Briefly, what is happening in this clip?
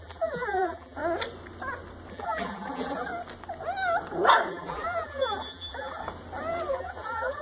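German shorthaired pointer puppies whimpering and squealing, many short high cries that slide up and down in pitch and overlap one another.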